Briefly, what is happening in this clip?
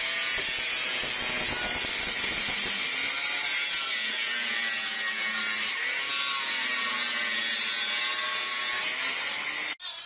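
Angle grinder with an abrasive cut-off disc cutting through a sheet-steel drum: a steady, harsh grinding hiss over the motor's whine.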